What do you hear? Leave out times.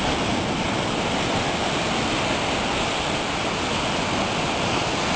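Ocean surf breaking and washing onto a beach.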